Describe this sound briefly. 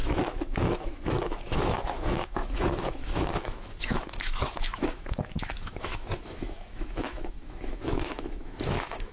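Crunching and chewing of frozen matcha ice in the mouth, picked up close by a clip-on microphone.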